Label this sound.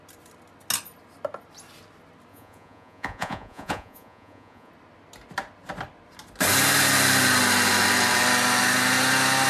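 electric grinder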